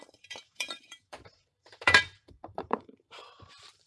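Smokeless coal briquettes clinking and clattering against a metal pan as they are handled, a string of small clinks with a louder knock about two seconds in and another at the end.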